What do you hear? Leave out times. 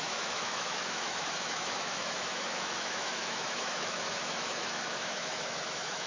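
Steady rush of muddy paddy water churned by a Kobashi puddling harrow's rotor as it works a flooded rice field, over the steady running of the half-track tractor's engine.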